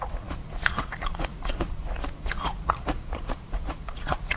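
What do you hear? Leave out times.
Close-miked biting and chewing of frozen pink-coated dessert cubes: crisp, irregular crunches and crackles throughout as the coating and icy inside break between the teeth.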